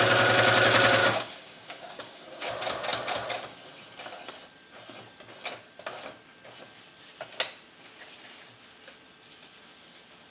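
Brother XR3140 computerized sewing machine stitching at speed, its needle strokes coming in a fast even rhythm, then stopping just under one and a half seconds in. After that only quiet fabric handling is heard, with a few light clicks.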